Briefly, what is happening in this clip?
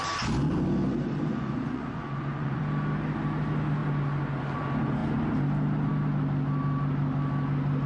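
Chevrolet Silverado pickup's engine started.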